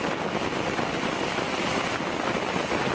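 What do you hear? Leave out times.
Steady rushing wind noise on the microphone, an even hiss with no clear pitch.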